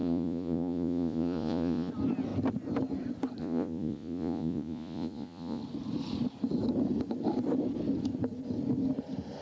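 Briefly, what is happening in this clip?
BriSCA Formula 1 stock cars' V8 engines running steadily together, a continuous low drone.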